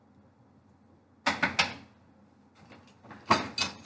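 Hard plastic puck display cubes clacking against one another and the plastic bin as a cube is put away and the next picked out. A quick run of sharp clicks comes about one and a half seconds in, and a second, louder cluster comes near the end.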